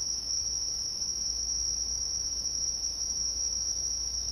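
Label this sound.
cricket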